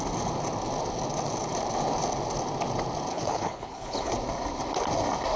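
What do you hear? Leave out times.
Globe Big Blazer cruiser skateboard rolling along a sidewalk of paving slabs, its wheels rumbling with repeated clicks over the slab joints.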